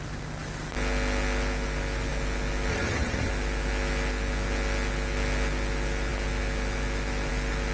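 Electrical mains hum on the audio line: a click about a second in, then a steady low hum with several pitched overtones.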